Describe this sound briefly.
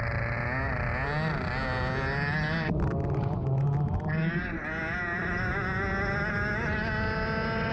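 A racing kart's two-stroke engine heard close up from on board.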